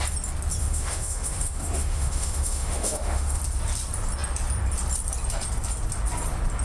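Several dogs moving about and playing, with a few brief, faint dog vocalizations about one and a half and two and a half seconds in, over a steady low rumble.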